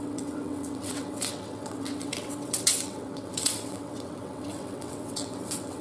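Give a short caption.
Camp cot poles and plastic leg clips clicking and clinking as they are handled, laid down and fitted together.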